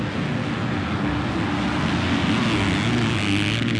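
Motocross bikes running at full throttle as a pack accelerates hard, growing louder about three seconds in as one bike passes close.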